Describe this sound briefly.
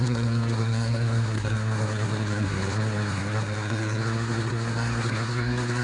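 FPV quadcopter's electric motors and propellers whining steadily, as picked up by its onboard camera, the pitch drifting up and down with throttle.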